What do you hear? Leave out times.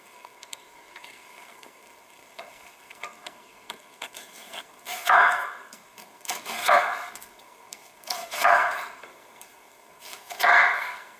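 Chef's knife cutting an onion on a wooden cutting board.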